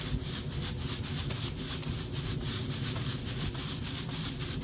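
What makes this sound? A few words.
plastic bag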